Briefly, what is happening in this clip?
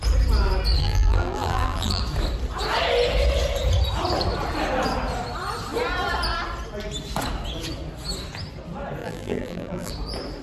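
Family badminton rally in a gymnasium: rackets striking the shuttle and sneaker footfalls thudding on the wooden floor, with players' voices calling out, all echoing in the hall.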